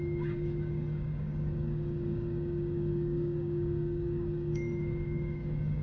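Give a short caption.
Steady low drone inside an Airbus A320 cabin on the ground, with two even hum tones.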